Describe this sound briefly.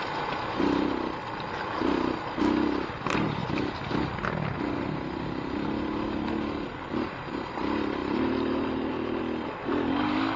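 A vehicle engine revving, in repeated short stretches whose pitch rises and falls, with a few sharp clicks.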